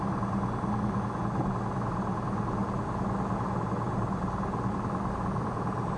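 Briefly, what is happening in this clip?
Piper PA-46 Malibu's piston engine and propeller running at low taxi power, heard inside the cockpit as a steady drone.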